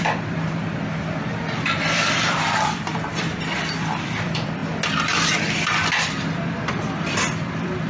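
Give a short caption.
Metal serving tongs clinking and scraping against stainless-steel buffet trays and a plate while raw shrimp are picked up, as scattered sharp clinks.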